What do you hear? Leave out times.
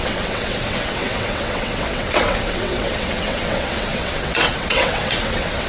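Moong dal pakoras deep-frying in hot oil in a steel kadai: a steady sizzle.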